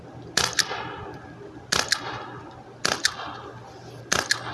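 Crosman CR357 CO2 air revolver firing steel BBs: four sharp shots about a second and a quarter apart. Each shot is followed a fraction of a second later by a second, fainter crack.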